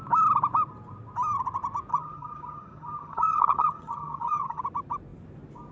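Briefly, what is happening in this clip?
Zebra dove (perkutut) cooing.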